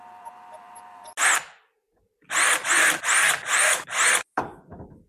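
A drill press running with a low, steady hum, then a handheld cordless drill triggered in short bursts, about five in a row, its motor whine rising each time as the bit works in a hole in a steel part.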